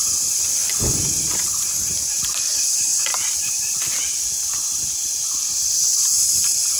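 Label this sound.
insects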